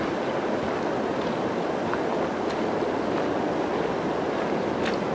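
Steady rain falling in a forest, an even hiss, with a few faint ticks.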